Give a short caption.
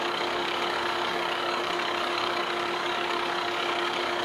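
Lucas horizontal boring mill face-milling a heat exchanger plate: a steady machine drone from the spindle drive with the face mill cutting across the plate's rusty, painted surface.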